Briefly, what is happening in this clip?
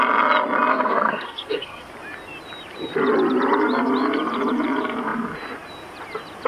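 Bull bison bellowing.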